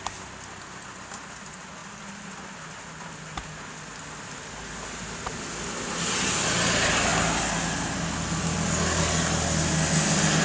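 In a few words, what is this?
motor vehicle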